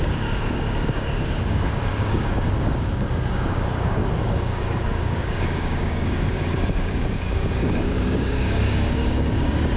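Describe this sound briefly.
Motorcycle on the move.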